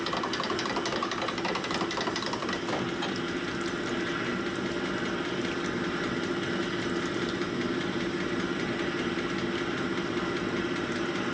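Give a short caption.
Pin-bore honing machine running steadily with a constant motor hum while a piston is worked back and forth on the oiled honing mandrel to open up its wrist pin bore.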